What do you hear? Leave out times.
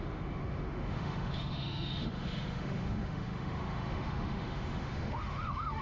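Motorcycle ride heard from a camera mounted on the bike: a steady engine hum under loud wind and road noise.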